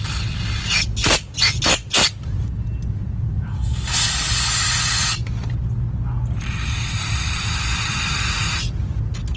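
Aerosol cleaner spray can hissing into a small VW N80 EVAP purge valve to flush out the dirt jamming it. A short spray is followed by a quick run of four or five sharp spurts. Then come two longer steady sprays, each one to two seconds long.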